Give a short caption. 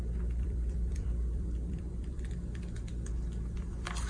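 Clear carrier sheet being peeled off freshly heat-pressed iron-on vinyl on a t-shirt: a run of small crackling ticks.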